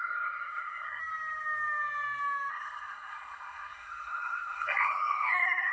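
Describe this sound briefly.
A golden retriever puppy howling.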